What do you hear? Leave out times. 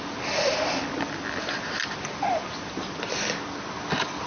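Five-week-old kitten suckling milk from a feeding bottle's rubber nipple: faint wet sucking and smacking.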